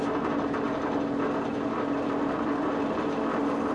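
Benchtop drill press motor running with a steady hum while its twist bit bores into the end grain of a wooden stick.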